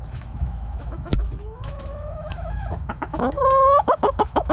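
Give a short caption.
Chickens clucking close by.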